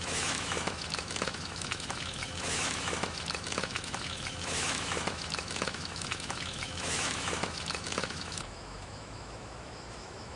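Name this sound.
frying oil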